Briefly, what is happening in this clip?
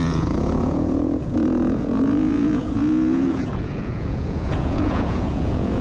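Motocross bike engine running hard on the track, revving up and down.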